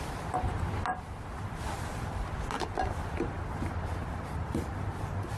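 A serving spoon and a food container with a plastic lid being handled around a slow cooker: about six sharp taps and clicks, the loudest about a second in, over a steady low hum.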